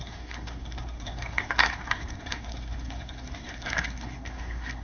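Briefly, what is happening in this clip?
Kitchen cooking sounds around a metal pot of boiling water and mutton: scattered sharp clinks and knocks of the pot and utensils over a steady low hiss.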